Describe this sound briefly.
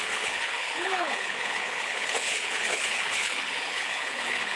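Steady, continuous mechanical rattling whir of a small mechanism.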